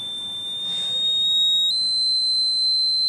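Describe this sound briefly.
Piezo buzzer of a homemade fire-alarm circuit sounding a continuous high-pitched tone, set off by a flame held near the circuit's sensor.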